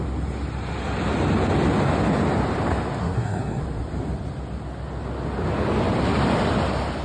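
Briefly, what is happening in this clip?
Small sea waves breaking and washing up a sandy beach.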